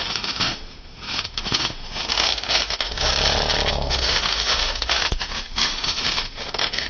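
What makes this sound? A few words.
sparkler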